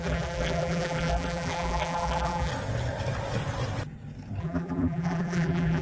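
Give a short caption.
Model train running on the track: a small locomotive hauling Hornby four-wheel coaches, its motor running with the wheels clicking over the rails.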